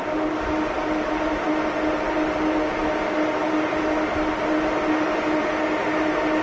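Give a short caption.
EF63 electric locomotive standing with its auxiliary machinery running: a steady, even-pitched whine over a rushing noise, slowly growing louder.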